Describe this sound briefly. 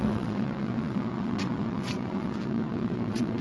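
Steady drone of an air blower from the ventilation and fresh-air setup used while chemically stripping a tub.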